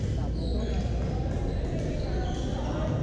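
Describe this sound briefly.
Echoing din of a busy badminton hall: scattered voices from players on many courts over a steady low rumble.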